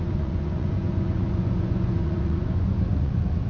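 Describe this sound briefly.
Fishing boat's engine running steadily as the boat moves slowly through the harbor.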